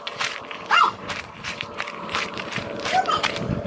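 Footsteps on gravel, with one short animal call about a second in and a fainter one near the end.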